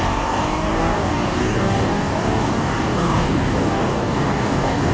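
Ducati Hypermotard 939's twin-cylinder engine under acceleration: its pitch rises for about the first three seconds, then the engine note fades into a steady rush of noise.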